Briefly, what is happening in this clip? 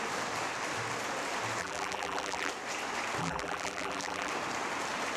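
A large audience applauding, a dense, steady clapping that keeps up without a break.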